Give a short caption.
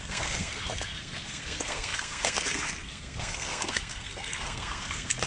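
Shallow floodwater sloshing and splashing around a gill net as it is handled, with small scattered clicks and a steady low wind rumble on the microphone.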